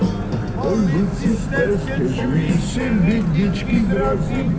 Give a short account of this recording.
A wonderful old guy busking in Prague.